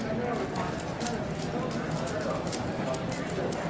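Quick, irregular clicking of a 3x3 puzzle cube being turned one-handed, over a steady background of many people chattering.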